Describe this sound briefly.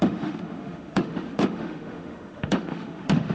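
Aerial fireworks display.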